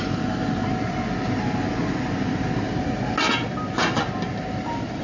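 A large aluminium pot of beef curry simmering with a steady bubbling noise. About three and a half seconds in, its aluminium lid clanks onto the rim, followed by a couple more metal knocks as it settles.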